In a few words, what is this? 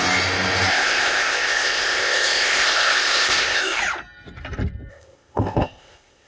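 circular saw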